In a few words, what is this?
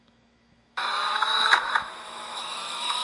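camera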